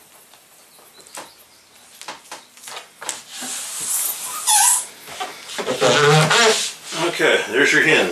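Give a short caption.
Fiberglass-reinforced packing tape being pulled off the roll.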